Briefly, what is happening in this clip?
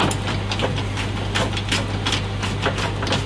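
Irregular small clicks, taps and clatters of a motherboard and its screws being handled against a steel PC case, with a few longer scraping rubs.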